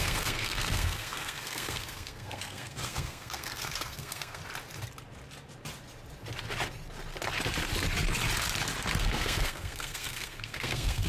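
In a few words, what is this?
packing paper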